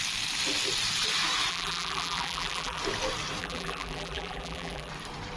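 Watery potato-and-dal mixture poured from a bowl into a karahi of fried spice paste, a steady splashing rush that gradually fades as the pour goes on.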